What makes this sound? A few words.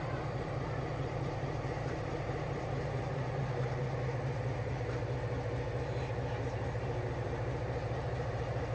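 diesel locomotive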